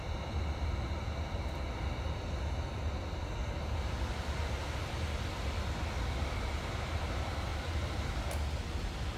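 Handheld electric heat gun running steadily, its fan blowing hot air onto a freshly slip-attached clay cup handle to stiffen it. A faint whistle in its note drops away about three and a half seconds in, leaving an even rushing hum.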